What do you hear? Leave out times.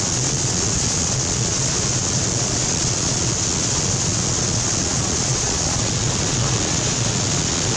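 Steady rush of river water churned to foam by a passenger launch's propellers, over the low, even drone of its engine.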